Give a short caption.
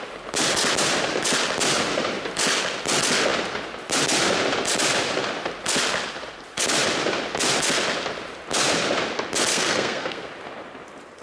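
Blackboxx 'Schwarze Witwe' fireworks battery (cake), fired three at once, shooting shell after shell.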